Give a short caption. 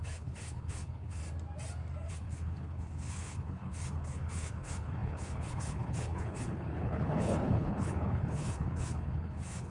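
Aerosol spray-paint can hissing in many short bursts, each press a brief spray, with a few longer sprays in between.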